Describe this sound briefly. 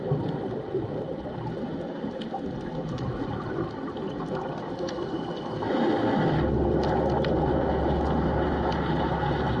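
Underwater sound picked up by a camera in its waterproof housing.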